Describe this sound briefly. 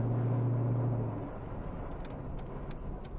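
Car heard from inside the cabin while driving.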